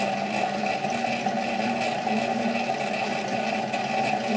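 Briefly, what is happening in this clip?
A 7x16 mini lathe running, with a steady motor and gear whine as the spindle turns the workpiece for single-point thread cutting.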